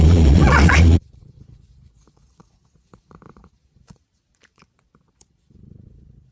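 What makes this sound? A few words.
animal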